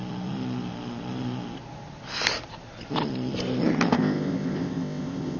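Kitten growling low and steadily in two long stretches, with short sharp noises between them. The growl is the sound of a kitten guarding money it refuses to give back.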